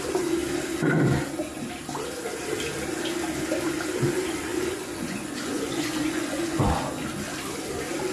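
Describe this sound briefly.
Bathroom sink tap running steadily while cold water is splashed onto the face to rinse off after shaving.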